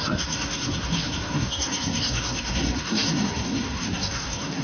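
Stylus tip (Apple Pencil) rubbing across the iPad Pro's glass screen in quick, repeated strokes, a dry scratchy sound, with a sharp tap about a third of a second in as the tip meets the glass.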